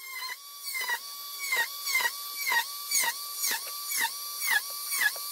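Small handheld rotary tool with a fine drill bit spinning up and drilling a row of small holes in thin wood. Its motor whine dips in pitch about twice a second as the bit bites in and recovers as it lifts out.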